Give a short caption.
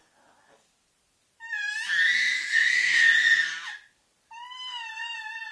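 Infant squealing in loud, high-pitched bursts.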